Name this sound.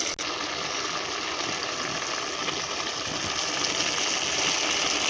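simmering pot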